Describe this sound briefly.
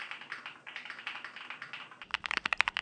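Fast, steady typing on a TKD Cycle 8 tenkeyless mechanical keyboard with Epomaker Jade Blossom switches and PBTFans Ronin PBT keycaps, built in the all-foams O-ring gasket configuration.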